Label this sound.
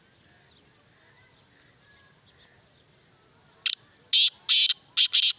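black francolin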